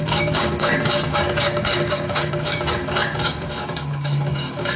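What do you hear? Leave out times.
Brass hex lock nut being spun by hand onto the threaded shank of a chrome stand-up faucet against its metal base plate.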